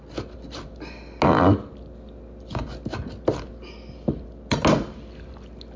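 Chef's knife knocking and scraping on a wooden cutting board as finely chopped green pepper is gathered and scooped up, in irregular knocks with a louder half-second scrape about a second in and another short one near the end.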